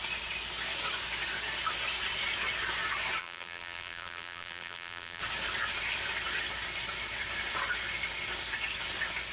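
Chicken wings frying in hot oil: a steady sizzle with scattered small crackles.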